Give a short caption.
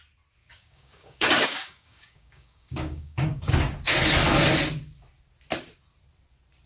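Cordless drill running in several short bursts into a steel-faced sandwich panel, mixed with knocks and clatter of tools being handled.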